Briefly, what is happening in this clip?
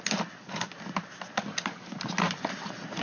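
Knife blade cutting and prying at a cardboard game insert that holds a row of dice: irregular sharp clicks and scrapes.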